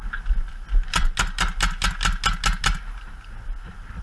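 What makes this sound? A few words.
paintball gun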